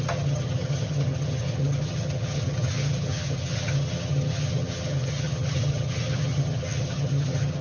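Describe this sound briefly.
Kimchi fried rice sizzling in a nonstick frying pan while a spatula stirs and scrapes through it, with scattered light clicks of the spatula against the pan. A steady low hum runs underneath.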